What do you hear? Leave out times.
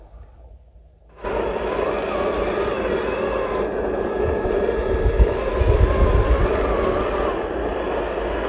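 Electric motor and geared drivetrain of a 1/10-scale RC rock crawler whining, the pitch wavering up and down with the throttle as it crawls up a dirt slope.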